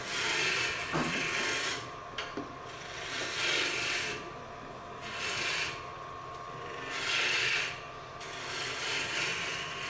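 A gouge cutting a spinning wood cylinder on a lathe: a shaving hiss that swells and fades every second and a half or so as the tool is swept along the work, with one sharp click about half a second in.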